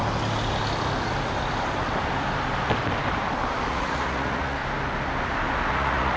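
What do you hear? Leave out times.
Road traffic on a city street: cars passing and engines running, a steady wash of tyre and motor noise.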